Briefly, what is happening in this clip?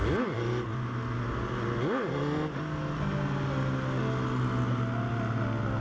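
Motorcycle engine running at a steady cruise under wind rush on the microphone.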